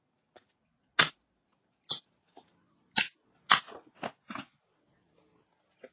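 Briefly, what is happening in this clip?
Pneumatic nail gun firing single shots into the wooden toolbox joints, five sharp cracks at uneven intervals with a longer pause before the last. Fainter knocks of the wood pieces being handled fall between the shots.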